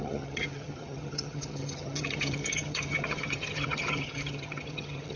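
Water poured from a glass measuring cup into the narrow neck of a small plastic bottle: a faint trickle and splatter. It starts about half a second in, is busiest in the middle and thins out toward the end.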